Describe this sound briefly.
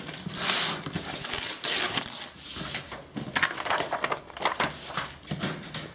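Cardboard packaging and the thin sheet-steel parts of an IKEA Helmer drawer unit being handled while it is unboxed: irregular scraping and rustling with many sharp knocks and clicks.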